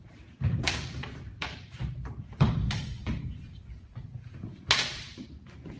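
Sparring with training swords: several sharp knocks and swishes as the saber and the ginunting blades strike and swing, mixed with feet stamping on a wooden floor. The loudest strikes come about half a second in and near four and a half seconds in.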